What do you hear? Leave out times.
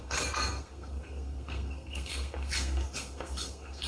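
Eating at the table: chopsticks clicking on ceramic side-dish plates and bowls, with chewing of parboiled squid, as scattered short clicks and smacks over a low steady hum.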